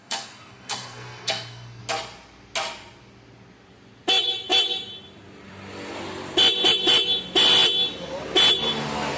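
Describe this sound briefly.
Motorcycle electric horn, wired through a newly fitted four-pin relay, being tested: about eleven short quick toots.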